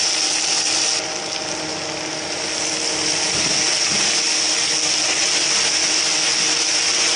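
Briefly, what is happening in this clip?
Potato strips with onion frying in oil in a nonstick pan, sizzling steadily as they are stirred.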